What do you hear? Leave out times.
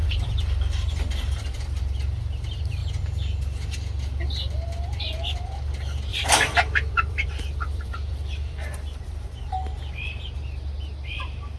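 Young chicks calling and clucking.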